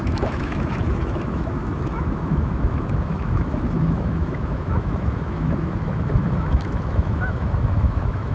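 Steady wind rumbling on the microphone with river water lapping around the kayak, and a single light click about six and a half seconds in.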